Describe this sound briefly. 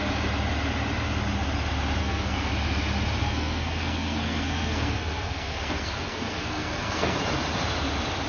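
Heavy diesel truck engine running amid road traffic.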